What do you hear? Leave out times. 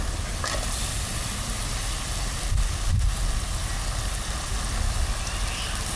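Pork and sliced green tomatoes sizzling in a wok on a portable gas stove.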